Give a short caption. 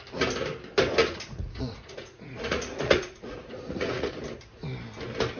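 French horn rotary valve levers pressed and released by hand, giving a run of irregular clicks and clacks from the valve mechanism.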